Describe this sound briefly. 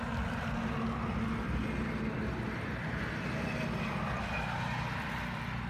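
Muddy floodwater rushing in a rain-swollen canal, with the engine drone of a dump truck and other heavy traffic passing on the road.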